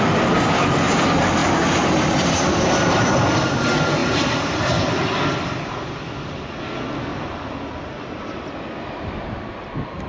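Twin-engine jet airliner's engines on low final approach: a loud jet rumble and hiss with a thin whine that drops slightly in pitch. It turns quieter about halfway through as the plane settles onto the runway.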